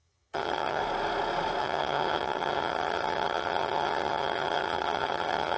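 Harley-Davidson motorcycle's V-twin engine running steadily, starting abruptly just under half a second in.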